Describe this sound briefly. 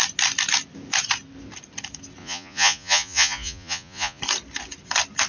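GAN 356 Air Magnetic 3x3 speedcube being turned by hand.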